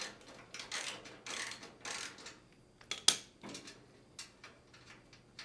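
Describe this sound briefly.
A socket ratchet clicking in quick runs as nuts are unthreaded.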